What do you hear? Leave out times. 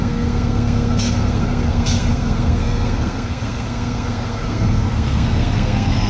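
A forklift and a small Isuzu flatbed truck running their engines at close range, a steady drone with a low rumble. There are a few short, sharp knocks through it.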